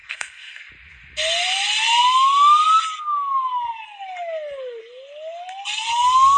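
Civil-defence siren wailing: a single tone that starts about one and a half seconds in, rises over about two seconds, falls over about two and rises again, with a hiss over each rise. It is played back as the Polish alarm signal.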